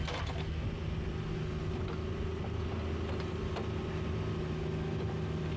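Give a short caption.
Cat 304 mini excavator's diesel engine running steadily under digging load, with scattered knocks and scrapes from the bucket working in the trench soil.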